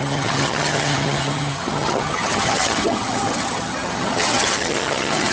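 Surf washing on a sandy beach, rising and falling in surges, with wind rumbling on the microphone. A faint steady low hum runs underneath, changing pitch a little about halfway through.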